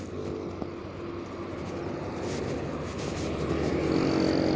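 Motorcycle engine passing on the road, growing louder toward the end, with a thin high whine as it draws level. A few short knocks and rattles are heard through it.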